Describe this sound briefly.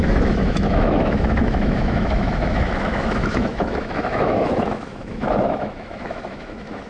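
A vehicle running steadily, with wind rushing across the microphone.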